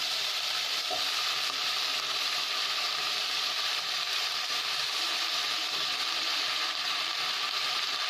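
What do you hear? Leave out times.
Vegetables sautéing in a pot, a steady frying sizzle as they are stirred with a wooden spatula.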